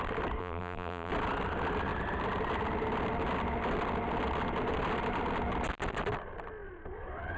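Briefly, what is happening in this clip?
RC car's motor running close up, heard from on board, its pitch rising and falling with the throttle over a steady rush of wheel and drivetrain noise.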